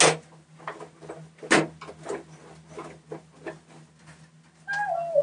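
Hard knocks and light clatter: two loud knocks at the very start, another just under two seconds in, with smaller clicks between. From about five seconds a single sustained tone sets in, wavering and sinking slightly.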